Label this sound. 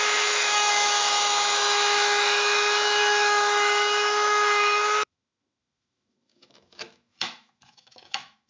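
router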